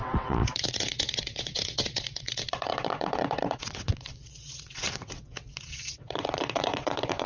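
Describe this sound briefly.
Fast, cut-up ASMR triggers: long fingernails tapping and scratching on a cardboard box, with crackling and scraping sounds in short bursts.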